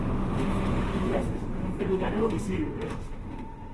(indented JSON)
{
  "title": "Universidad Nacional de Colombia, Avenida Carrera 30 #, Bogota, Cundinamarca, Colombia - FOr the old people",
  "date": "2013-05-22 07:27:00",
  "description": "Alguien que vende esferos para mantener a unos ancianos.",
  "latitude": "4.63",
  "longitude": "-74.09",
  "altitude": "2558",
  "timezone": "America/Bogota"
}